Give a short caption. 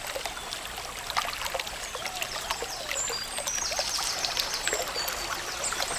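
Shallow stream trickling steadily over pebbles and stones.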